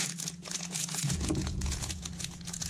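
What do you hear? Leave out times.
Foil-lined wrapper of an Upper Deck baseball card pack being torn open and crumpled in the hands.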